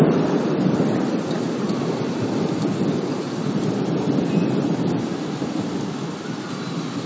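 A long rolling rumble of thunder that slowly dies away.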